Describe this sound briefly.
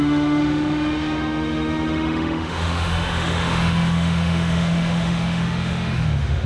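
A string of sports and tuned cars driving past one after another, their engines revving and accelerating hard through the gears, with engine notes rising and falling.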